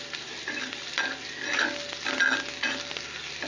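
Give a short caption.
Stir-frying: a spatula scraping and clacking against the wok as greens are tossed. After a change of scene, onions and greens are stirred in a karahi with oil sizzling.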